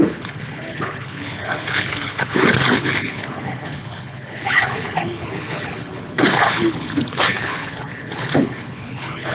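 Footsteps and the brushing of corn leaves as someone walks through the plants: a handful of separate rustles and knocks spread out over the seconds, with faint voices in the distance.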